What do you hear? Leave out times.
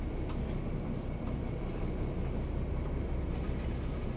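Fishing boat's engine running steadily underway: a constant low drone under a broad rushing noise, with a couple of faint knocks.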